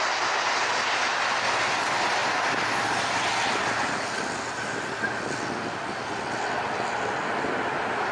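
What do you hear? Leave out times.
Boeing 787 jet airliner with Rolls-Royce Trent 1000 engines, landing. A loud, steady jet rush swells as it passes close.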